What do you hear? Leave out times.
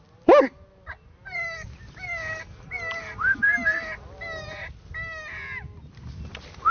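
A string of short, yelping animal calls, each falling in pitch.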